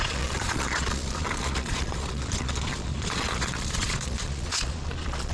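Hands rummaging through fishing gear and bags: plastic packaging crinkling and rustling and a clear plastic tackle box handled, in a string of short rustles and clicks over a low steady rumble.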